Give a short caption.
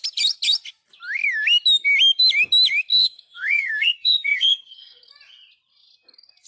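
Oriental magpie-robin (kacer) singing loudly in repeated phrases of clear, sliding whistles mixed with sharp, harsh clicking notes, each phrase broken off by a short pause.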